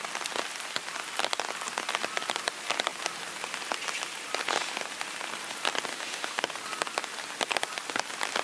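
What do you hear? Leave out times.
Steady rain, with many separate drops ticking sharply on a hard surface close by.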